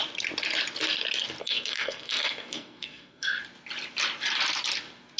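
Irregular short rustles, clicks and crunches of a snack mix being handled and eaten.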